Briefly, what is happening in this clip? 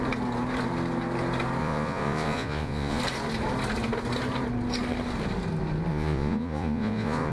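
Folk race car's engine working hard, heard from inside the stripped cabin, its pitch climbing and falling again and again as the driver accelerates, lifts and shifts through the gears. Tyre and gravel noise runs underneath, with scattered sharp clicks.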